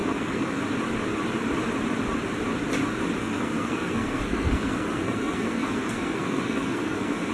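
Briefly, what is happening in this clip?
Steady, even background noise at a constant level.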